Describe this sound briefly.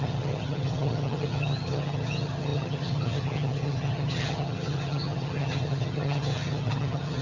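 Steady low electrical hum of an aquarium pump running beside the fish tank.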